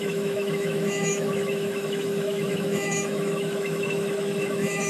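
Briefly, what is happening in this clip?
CNC router spindle running at a steady pitch while its fine engraving bit carves a fruit kernel turned on a rotary axis.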